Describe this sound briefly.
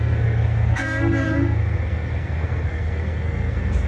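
Big-rig diesel engines running steadily as trucks pass.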